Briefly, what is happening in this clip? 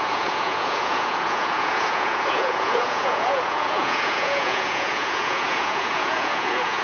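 Fire apparatus running steadily at a fire scene: a constant loud mechanical drone, with faint voices underneath.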